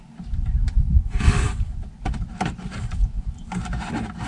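Small clicks and a brief rustle as hands work plastic wire connectors and leads on an RV water pump, over a steady low rumble.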